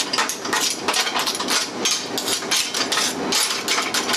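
Lava rocks on a broiler's metal grate clattering against each other and the grate as a gloved hand stirs them, a rapid, irregular run of clicks and knocks. The rocks are being shaken so that the grease dust falls through. A steady hum sits underneath.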